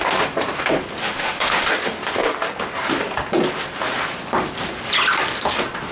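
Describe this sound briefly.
A shiny plastic mailing envelope crinkling and rustling in irregular crackles as it is opened by hand and a plastic-wrapped foam board is slid out of it.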